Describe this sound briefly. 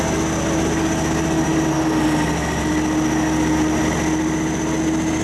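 Type 10 main battle tank driving slowly past.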